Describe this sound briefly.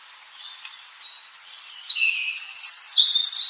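Birdsong: several bursts of rapid, high trills and chirps, with quieter chirping between them.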